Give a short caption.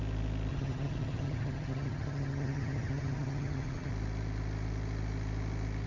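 Small diesel engine of a trailer refrigeration unit running steadily at a constant speed.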